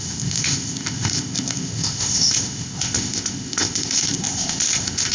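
Hard plastic toy parts clicking and knocking as they are handled and fitted together, with scattered single clicks and a quick flurry of clicks near the end.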